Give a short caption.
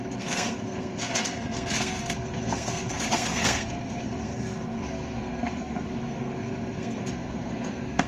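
A steady mechanical hum, like a kitchen appliance or fan running, under short clinks and scrapes of a spoon and cup against a ceramic bowl of batter.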